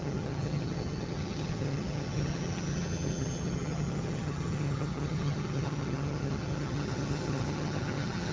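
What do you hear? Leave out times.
Aircraft turbine engine noise that runs steadily throughout.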